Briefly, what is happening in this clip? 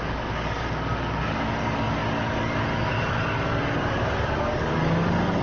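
Loaded timber truck with a trailer approaching on the road: its diesel engine and tyres grow steadily louder.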